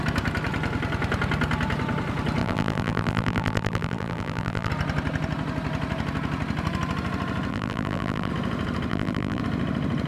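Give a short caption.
Single-cylinder diesel engines of two-wheel walking tractors chugging steadily while hauling trailers through mud.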